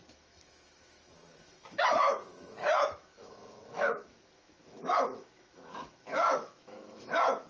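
Red-nose American pit bull terrier puppies barking: about six barks roughly a second apart, starting about one and a half seconds in.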